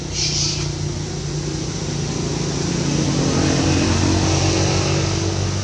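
A motor vehicle's engine running steadily, growing louder in the middle of the stretch as if passing close by. A short high hiss sounds about half a second in.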